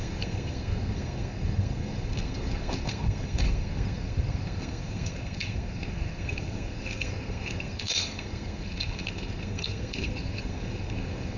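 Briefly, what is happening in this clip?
Small clicks and taps of a die-cast miniature bicycle model's metal and plastic parts being handled and fitted by hand.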